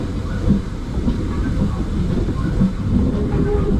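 GWR small Prairie 2-6-2T steam tank locomotive No. 5542 and its train running slowly along the track: a steady low rumble of wheels on rail with irregular clicks and clatter.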